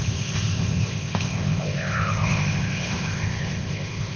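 Steady low engine rumble of a motor vehicle running nearby, slowly growing a little louder.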